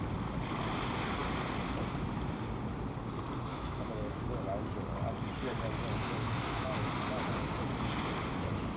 烏石鼻漁港, Taiwan - in the Fishing pier
Sound of the waves, in the Fishing pier, Thunder sound
Zoom H2n MS +XY
Changbin Township, Taitung County, Taiwan, 8 September 2014